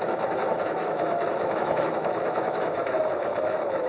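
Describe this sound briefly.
Electric sewing machine running steadily, sewing a zigzag stitch forward through fabric, with rapid, even needle strokes.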